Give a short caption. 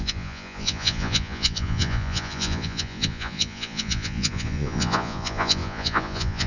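A bike rattling over rough ground: rapid, irregular clicks and knocks from the frame and drivetrain, over a steady low rumble.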